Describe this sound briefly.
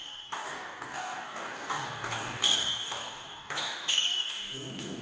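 Table tennis ball clicking back and forth between bats and table in quick runs of rallies, with pauses between points. Short high squeaks come in among the strokes.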